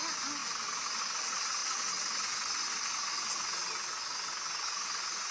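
A steady, even hiss throughout, with faint voices briefly showing through it near the start and about three and a half seconds in.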